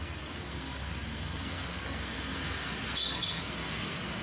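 Steady low rumble of road traffic, with a short high double chirp about three seconds in.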